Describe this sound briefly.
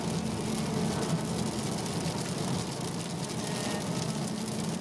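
Road noise inside a moving car at night: a steady hiss of tyres and wind over a low engine hum.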